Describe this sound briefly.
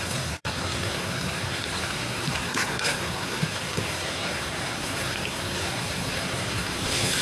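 Battered squid pieces deep-frying in a wok of oil, a steady sizzle with occasional sharp clicks of metal tongs against the pan.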